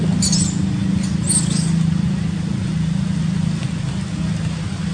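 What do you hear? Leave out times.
A steady low hum throughout.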